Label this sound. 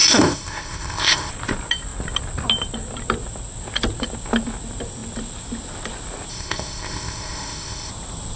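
hand tools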